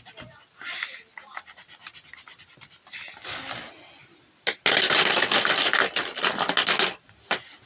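Coloured pencil scratching on a colouring-book page in quick back-and-forth strokes. It is loudest for about two seconds past the middle.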